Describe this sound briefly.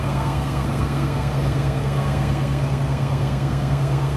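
Small Cat CB14B tandem asphalt roller running with a steady diesel hum.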